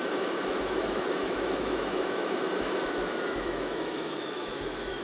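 Electric stand mixer running steadily, whipping soft butter into egg-white meringue to make meringue buttercream.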